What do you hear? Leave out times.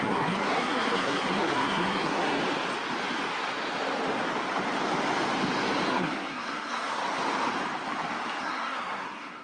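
Street traffic noise with a V3A-2S-93 double-ended tram running past.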